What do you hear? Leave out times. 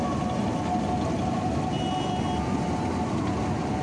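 Combine harvester running while it cuts wheat.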